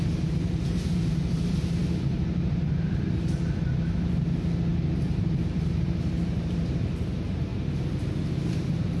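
Generator set engine running with a loud, steady low drone, easing slightly in level about three-quarters of the way through.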